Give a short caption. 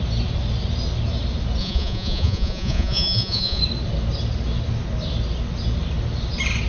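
Outdoor nature ambience: a steady low hum under continual faint high chirping.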